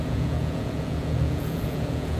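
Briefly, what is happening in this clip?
Knife and fish being handled on a plastic cutting board.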